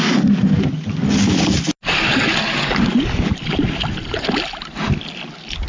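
Water sloshing and splashing beside an inflatable boat, with handling noise, as a hooked fish is reeled in. The sound cuts out for an instant about one and a half seconds in.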